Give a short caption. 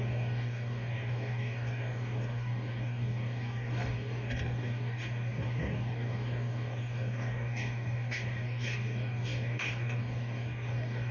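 Scattered clinks and taps of a spoon, a plastic butter tub and seasoning containers being handled while cooking, each one short and separate, over a steady low hum.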